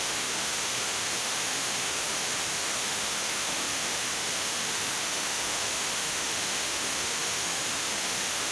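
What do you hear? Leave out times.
Steady rushing slipstream hiss of air streaming past a wing-mounted camera at flight speed, even and unbroken, with no clear engine tone.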